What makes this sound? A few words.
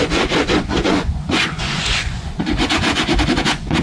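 pencil rubbing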